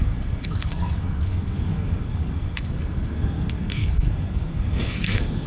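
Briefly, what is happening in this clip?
Hail falling.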